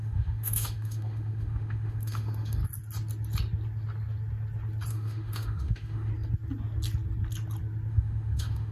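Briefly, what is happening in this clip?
Close-up eating sounds: slurping spicy instant noodles and chewing and crunching bites of fried chicken, with scattered sharp clicks. A steady low hum runs underneath.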